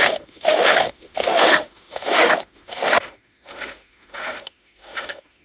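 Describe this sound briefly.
A camel being milked by hand.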